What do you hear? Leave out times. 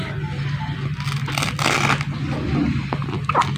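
Soft rustling and crinkling with a few short clicks, over a steady low hum.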